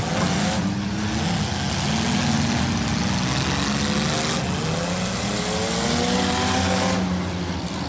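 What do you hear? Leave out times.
Several six-cylinder demolition derby cars' engines running and revving at once, their revs rising and falling over one another.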